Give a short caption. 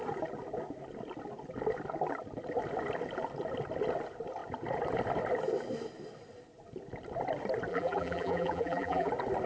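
Scuba regulator exhaust bubbles heard underwater through the camera housing.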